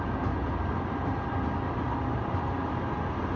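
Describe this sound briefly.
Odakyu 2000-series commuter train heard from inside the passenger car while running between stations: a steady rumble of wheels on rail.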